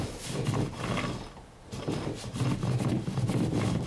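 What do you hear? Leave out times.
Paint roller on a long handle rolling wet white paint over a large sheet of paper, a rasping rub that swells and fades with each stroke, with a few short breaks.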